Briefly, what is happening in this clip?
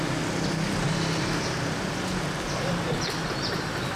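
Outdoor ambience.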